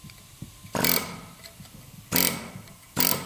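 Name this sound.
pneumatic hammer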